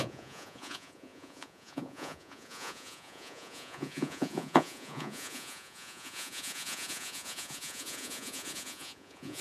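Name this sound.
rubbing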